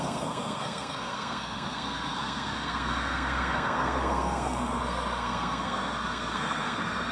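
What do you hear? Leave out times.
Road traffic: a steady rush of passing vehicles, several of them swelling up and fading away one after another.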